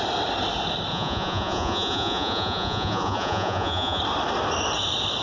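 Squash rally heard through the glass court wall: faint squash-ball strikes and players' footsteps over steady room noise.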